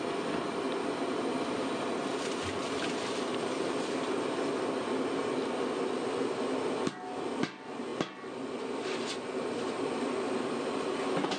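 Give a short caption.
Large aluminium biryani pot boiling hard over a gas burner: a loud, steady rushing noise. Irregular metallic knocks of the ladle against the pot are heard now and then.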